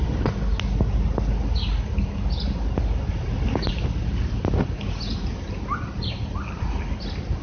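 Small birds chirping: short high chirps every half second to a second. A few sharp clicks stand out, the loudest about half a second and three and a half seconds in, over a low steady background noise.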